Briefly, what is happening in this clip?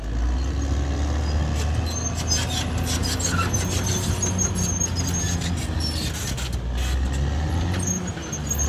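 Caterpillar D6R XL bulldozer's diesel engine working under load, its pitch rising and falling, with a thin high squeal coming and going.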